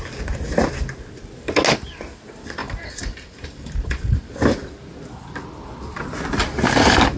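A few scattered knocks and clatters, the sharpest about one and a half seconds in, with a brief rustling swell near the end.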